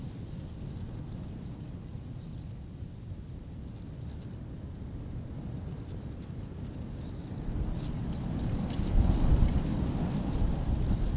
river Oder floodplain, Kienitz / Letschin - wind in dead tree
river Oder floodplain, fresh wind in a dead tree
(Sony PCM D50, DPA4060)